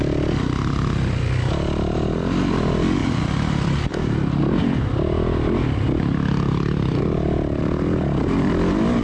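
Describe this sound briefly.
Yamaha YZ450F dirt bike's single-cylinder four-stroke engine revving up and down over and over with constant throttle changes through a tight woods trail, heard close from a helmet camera.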